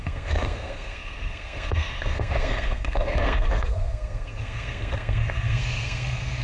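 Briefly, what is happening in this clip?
Wind rushing over an action camera's microphone in paraglider flight: a steady low buffeting rumble that swells and eases, with a few sharp knocks.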